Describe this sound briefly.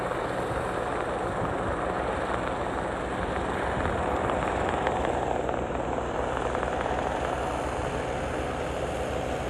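Bell 430 twin-turbine helicopter lifting off and flying away.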